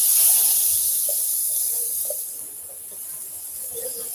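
Waffle batter sizzling on the hot plates of a waffle iron as it is poured in and spread with a spatula; the hiss is loudest at first and dies down after about two and a half seconds.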